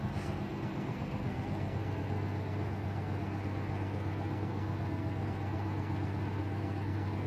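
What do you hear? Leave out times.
Truck engine running steadily.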